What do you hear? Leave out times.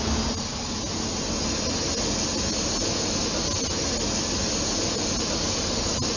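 Compressed-air paint spray gun hissing continuously as paint is sprayed onto an alloy wheel, over a steady low hum. The hiss shifts in strength a couple of times.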